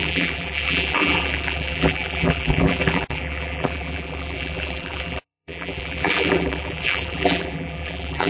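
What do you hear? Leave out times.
Spatula stirring and scraping potato cubes and instant noodles frying in a kadai, knocking against the pan many times in busy spells, over a faint frying sizzle and a steady low hum.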